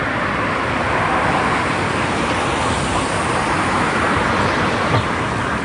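Light road traffic on a near-empty city street: a steady hiss of tyres and engines that swells slightly through the middle, with a single short knock about five seconds in.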